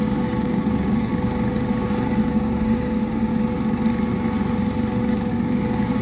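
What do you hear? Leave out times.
Twin-turbine Eurocopter AS365 Dauphin helicopter running on the ground with its rotor turning: a steady turbine whine over continuous rotor and engine noise.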